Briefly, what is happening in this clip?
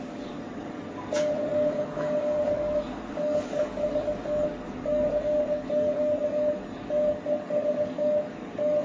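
A radio transceiver's CW sidetone: a steady mid-pitched beep keyed on and off in Morse dots and dashes.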